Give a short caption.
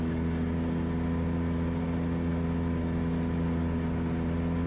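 Ventrac 4500Z articulating tractor's Kubota gasoline engine running steadily under load while its front-mounted Tough Cut deck mows tall grass and brush.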